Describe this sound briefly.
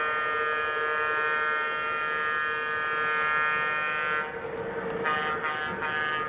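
Model train locomotive's sound system sounding its horn.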